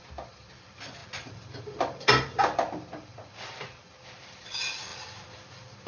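Knocks and clinks of a plastic container and a metal teapot being handled at a kitchen counter and sink, the loudest knock about two seconds in. About four and a half seconds in comes a short pouring hiss as the container's contents are tipped into the teapot.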